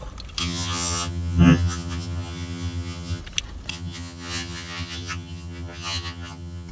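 A person chewing a mouthful of pizza slice with crisp-bottomed crust, faint crunching and mouth sounds, and a short appreciative 'mmm' about a second in.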